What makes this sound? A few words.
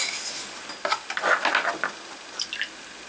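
pouring salt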